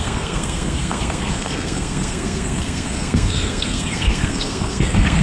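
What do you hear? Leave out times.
Outdoor ambience of a walk along a leafy forest trail: steady low rustle and handling of a walking, handheld camera, with a few short bird chirps now and then.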